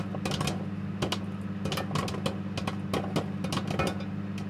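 Popcorn popping: irregular sharp pops, several a second, over a steady low hum.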